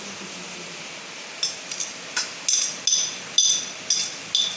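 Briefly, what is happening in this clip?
Metal spoon and fork clinking and scraping against a glass plate while eating: a few scattered clinks.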